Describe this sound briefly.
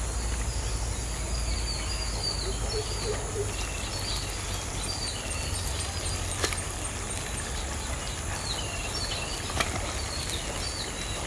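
Outdoor ambience: birds chirping again and again over a steady high insect drone and a low steady rumble.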